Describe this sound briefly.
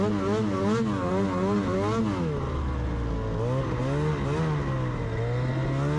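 Snowmobile engine revving up and down over and over as the throttle is worked while riding through deep powder.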